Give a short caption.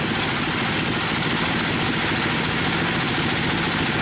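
A 42-inch band sawmill running steadily, its blade sawing lengthwise through a teak log.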